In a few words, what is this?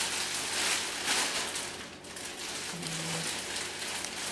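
plastic bag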